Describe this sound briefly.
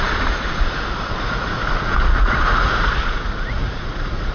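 Breaking surf heard at water level: waves washing and sloshing around, swelling now and then into heavier surges. There are a few sharp knocks of water hitting the camera.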